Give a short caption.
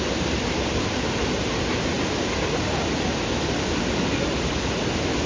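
Fast-flowing rocky stream rushing over boulders: a steady, even rush of water.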